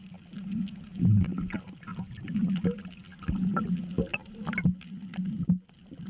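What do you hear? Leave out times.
Underwater sound picked up by a submerged camera.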